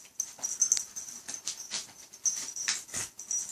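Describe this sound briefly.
Pomchi puppy chewing and tearing a piece of cardboard: a run of irregular crackles, crunches and small rips.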